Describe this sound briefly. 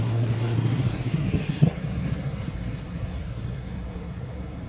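Caltrain diesel locomotive and its train moving away, the engine's low drone and the rumble of the cars fading steadily.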